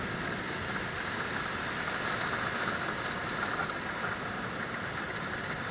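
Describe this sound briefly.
Ocean surf breaking on a sandy beach, heard as a faint, steady, even wash.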